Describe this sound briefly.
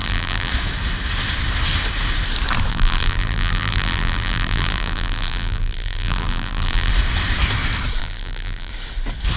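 Strong wind buffeting the camera's microphone, with water rushing and splashing along a Laser dinghy's hull as it sails fast through chop.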